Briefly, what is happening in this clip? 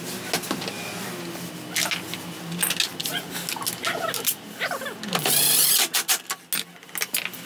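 Cordless power driver running in several short bursts as it runs down the bolts of a Yamaha Cygnus X scooter's belt-drive (CVT) cover during reassembly, with clinks of bolts and tools being handled between bursts.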